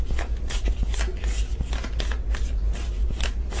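Tarot cards being shuffled by hand: a quick, slightly uneven patter of card clicks, about five a second.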